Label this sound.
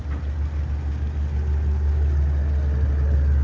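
motor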